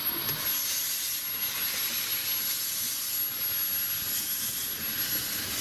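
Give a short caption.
Narrow-gauge saddle-tank steam locomotive Dolbadarn, a Hunslet quarry engine, letting off steam in a loud, steady hiss that starts abruptly.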